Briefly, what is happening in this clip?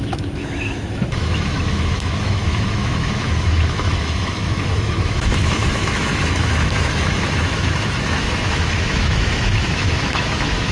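Food cooking in a large pot over an open wood fire.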